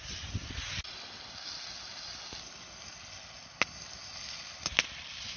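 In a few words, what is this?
wind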